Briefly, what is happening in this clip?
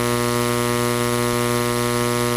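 Steady electrical mains hum and buzz with a faint hiss.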